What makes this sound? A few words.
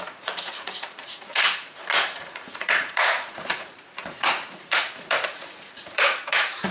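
laptop parts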